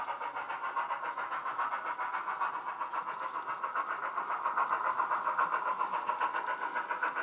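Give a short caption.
Sound decoder in an OO gauge Hornby 'Queen Elizabeth II' steam locomotive model, playing a Jamie Goodman LokSound steam sound file through a small tablet speaker. It gives steady steam exhaust beats that grow louder as the loco approaches.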